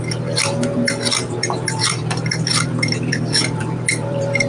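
Vegetable peeler scraping the skin off a russet potato in quick, irregular strokes, about two or three short crisp rasps a second.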